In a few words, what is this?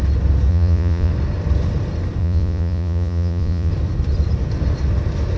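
bus engine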